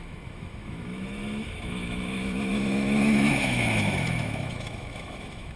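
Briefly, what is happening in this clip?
Honda 300EX quad's single-cylinder four-stroke engine revving hard as it passes close by.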